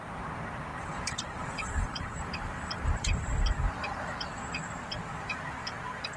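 Car turn-signal indicator clicking steadily, about three ticks a second, faint over low road rumble inside the car's cabin, with a few low thumps about two and three seconds in.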